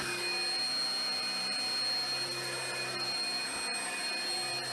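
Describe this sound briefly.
Junior upright vacuum cleaner running as it is pushed over carpet, a steady motor whine over the rush of air.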